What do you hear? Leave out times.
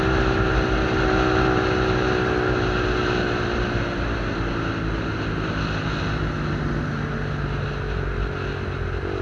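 Honda Winner 150 single-cylinder motorcycle with a modified, opened-up exhaust accelerating hard through the gears.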